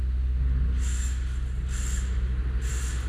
housing complex, mateckiego street - drilling
(binaural recording) excavator in operation as well as some drilling on the construction site. (roland r-07 + luhd PM-01 bins)
wielkopolskie, Polska